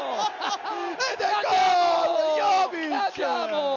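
A football commentator laughs, then lets out a long, wordless celebratory yell, slowly falling in pitch, for a goal just confirmed after a VAR check.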